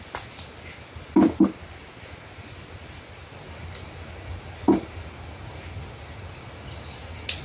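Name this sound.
plant stalks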